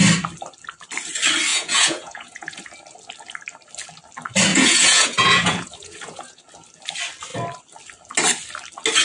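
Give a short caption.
Prawn curry bubbling in a kadai as it simmers: a faint steady crackle of popping bubbles.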